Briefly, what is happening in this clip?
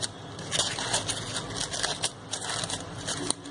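Crepe paper rustling and crinkling as fingers press and stretch the petals open, in faint, irregular scratchy bursts.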